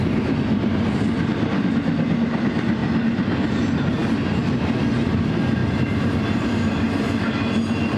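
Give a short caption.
Double-stack container train's well cars rolling past at a steady speed: continuous wheel-on-rail noise with a low hum underneath.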